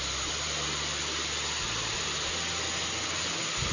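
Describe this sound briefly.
Waterfall rumbling: a steady, loud rush of falling water.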